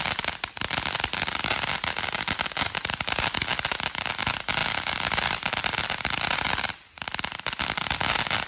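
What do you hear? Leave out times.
Ground fountain firework spraying sparks with a dense crackling hiss.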